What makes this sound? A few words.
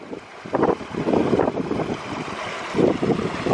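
wind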